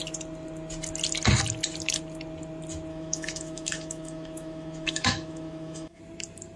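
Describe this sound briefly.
Metal spoon scooping sauce-coated fettuccine out of a steel pot.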